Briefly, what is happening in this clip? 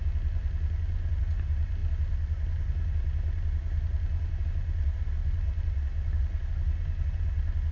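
Cessna 172's piston engine idling steadily, heard from inside the cockpit.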